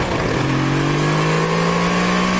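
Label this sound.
motorcycle engine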